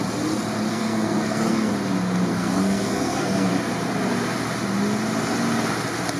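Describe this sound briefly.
Toyota 4Runner's engine revving up and down under load as the truck pushes through deep mud and water, over the steady churn of tyres in the mud.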